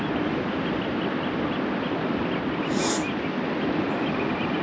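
Steady wash of surf and wind, with birds calling in a rapid series of short high notes over it, and a brief hiss about halfway through.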